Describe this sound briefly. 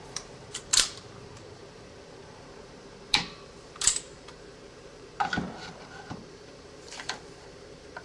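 Hands fitting a pistol and its mount onto a rotating pistol stand.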